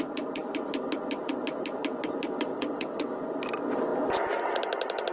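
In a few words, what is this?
ticking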